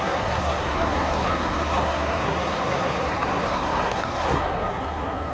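Fire engine running steadily: a constant low engine hum under an even rushing noise, with a faint steady tone and a few light clicks.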